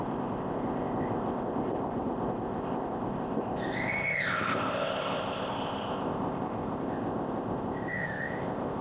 대한민국 서울특별시 산34-6 우면동 - Umyun-dong, Echo Park, Water deer
Umyun-dong, Echo Park, Water Deer howling
우면동 생태공원, 고라니 울음
3 October 2019, 22:41